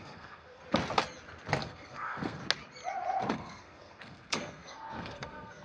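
A series of sharp knocks and clicks at irregular intervals, about six in all, with a short pitched call a little past the middle.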